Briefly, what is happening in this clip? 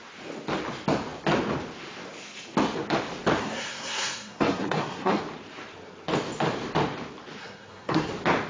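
Strikes landing on a free-standing heavy bag in quick, irregular flurries of sharp slaps and thuds, with short pauses between combinations.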